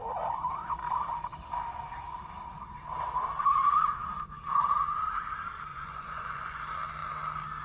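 A long hissing whoosh whose pitch creeps slowly upward for about eight seconds, then cuts off suddenly.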